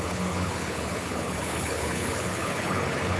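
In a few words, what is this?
freight train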